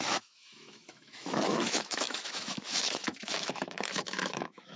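Crackling, scraping handling noise from fingers rubbing on a phone close to its microphone, in a dense run of irregular bursts from about one and a half seconds in.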